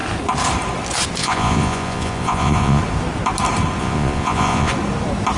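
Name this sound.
clock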